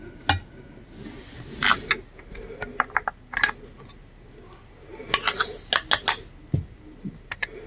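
Light clicks and clinks of handloading: the metal pan lifted off a balance-beam powder scale, and a weighed charge of rifle powder poured through a plastic funnel into a 6.5 Creedmoor brass case. A brief trickle with a cluster of sharp clicks comes about five and a half seconds in, and a low knock near the end as the case is set down.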